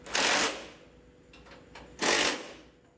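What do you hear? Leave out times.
Cordless impact driver running a socket in repeated short bursts as it drives and tightens bolts on a tractor's front bumper mounting.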